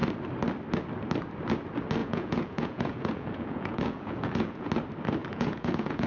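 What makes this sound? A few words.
fireworks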